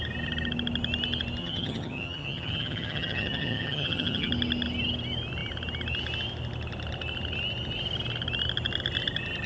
Greentree Park, Kirkwood, Missouri, USA - Greentree Park
Spring ambient dusk recording in this wetland park under the powerlines.
Missouri, United States, 16 March 2021